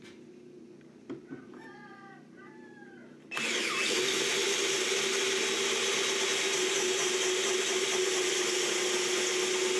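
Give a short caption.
A 20-volt cordless drill running a hole saw through a wooden hive-top board.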